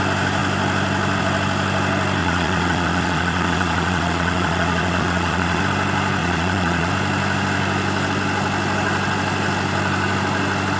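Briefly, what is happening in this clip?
Ebro 460 tractor's Perkins four-cylinder diesel engine running steadily at a constant speed while it powers the hydraulic crane.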